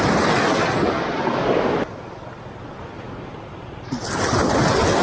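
Wind rushing over the microphone in two strong gusts, the first cutting off sharply about two seconds in and the second rising near the end, with a softer hiss of wind and surf between.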